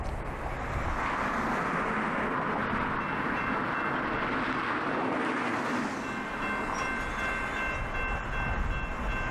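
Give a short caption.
Amtrak P40DC diesel-electric locomotive approaching with its train, rumbling.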